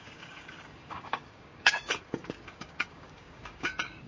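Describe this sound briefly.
Stainless steel cooking pot and lid clinking and knocking as it is handled.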